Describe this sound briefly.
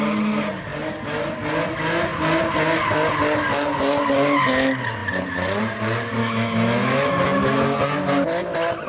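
A car spinning donuts: its engine revs up and falls back over and over while the tyres squeal and skid on the pavement.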